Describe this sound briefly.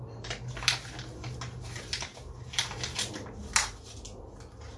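A sheet of printed paper crinkling and crackling as it is folded and stuffed into the mouth.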